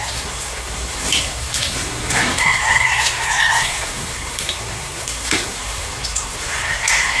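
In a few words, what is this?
rooster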